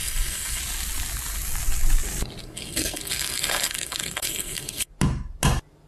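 Cooking sounds in quick succession. First an egg mixture sizzles in a frying pan, a steady hiss for about three seconds. Then the omelette crust crunches and tears as chopsticks cut into it, and near the end an egg is cracked with three short sharp cracks.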